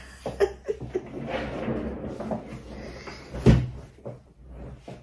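A person settling into a padded gaming chair at a desk: rustling and shuffling with a few small knocks, and one heavy thump about two-thirds of the way through as she drops into the seat.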